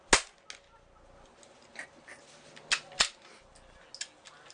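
A gunshot from a Savage Mark II .22 LR bolt-action rifle about a third of a second in, the loudest sound. About two and a half seconds later come two more sharp shots, a third of a second apart, then a few faint clicks.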